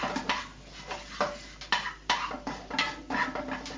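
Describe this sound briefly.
Wooden spatula stirring and scraping whole spices and bay leaves around a nonstick frying pan in quick repeated strokes, over the sizzle of the spices frying in hot olive oil.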